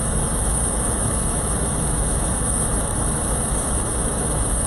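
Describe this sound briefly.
Steady room noise: a constant low rumble with an even high hiss over it, and no distinct handling sounds.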